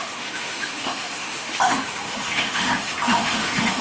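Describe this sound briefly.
An old toilet being flushed.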